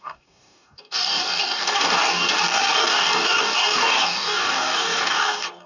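Cordless drill running a step drill bit through the steel side of a tractor loader bucket, enlarging a pilot hole. It is loud and steady, starting about a second in and stopping about a second before the end.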